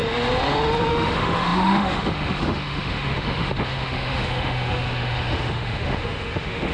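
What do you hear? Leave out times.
Yamaha MT-09's inline-three engine heard close up from the tank while riding.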